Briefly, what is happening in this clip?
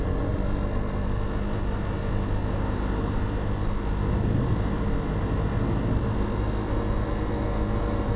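Motorcycle engine running under way at low city speed.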